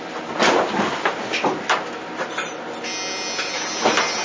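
A few light clicks and knocks. About three seconds in, the ignition is switched on and a steady electric buzz starts: the truck's fasten-seatbelt warning buzzer.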